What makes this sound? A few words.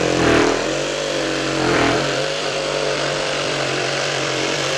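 jigsaw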